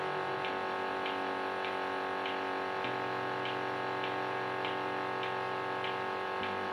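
Godhan GS150 milking machine running: the oil-lubricated vacuum pump hums steadily while the pulsator ticks evenly about twice a second.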